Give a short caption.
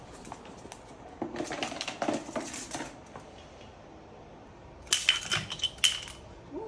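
An African grey parrot's beak knocking and pushing a small plastic bottle cap across a hard floor, making light clattering clicks in several short bursts.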